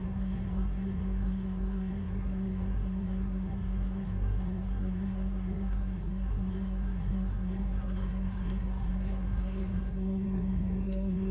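Diesel engine of a Peterbilt heavy wrecker idling steadily with an even, unchanging hum, swelling slightly about ten and a half seconds in.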